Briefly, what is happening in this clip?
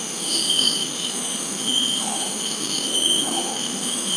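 A night insect chorus: steady, pulsing high-pitched chirring in several layers.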